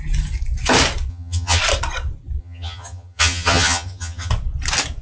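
Trading card packs and cards handled in short bursts of rustling and crinkling, as wrappers are torn and cards are pulled out and sorted.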